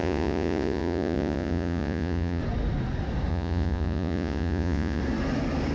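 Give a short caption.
Steady rushing wind and road noise on the microphone of a moving road bike.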